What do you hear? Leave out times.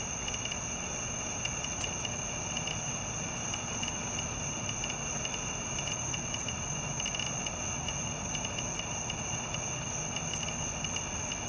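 Insects chirring steadily.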